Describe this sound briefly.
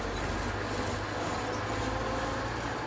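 Small crawler bulldozer at work: its diesel engine running under load with a wavering squeal and grind from the steel tracks as it pushes dirt.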